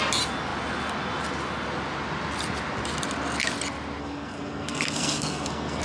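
Hand pruning shears snipping through woody Arabian jasmine (mogra) stems: two sharp snips, about three and a half seconds in and again a second and a half later, over a steady low background hum.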